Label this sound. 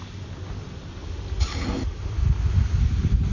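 wind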